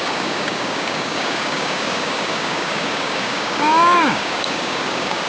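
Fast-flowing rocky stream rushing steadily, with a man's short wordless vocal sounds: a half-second falling one a little past halfway and a shorter one near the end.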